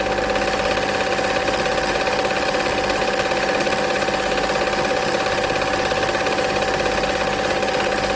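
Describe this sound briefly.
Film projector running: the steady mechanical clatter of the film transport, with a constant whirring hum beneath it.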